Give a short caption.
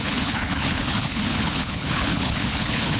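Steady roar of a large waterfall and churning water, heard from a boat close below it, with heavy wind buffeting on the microphone.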